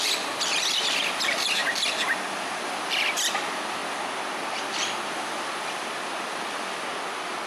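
Myna calls: a quick run of short, high notes in the first two seconds, another short burst about three seconds in, and a single call near five seconds, over steady background noise.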